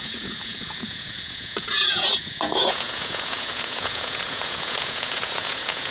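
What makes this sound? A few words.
ladle stirring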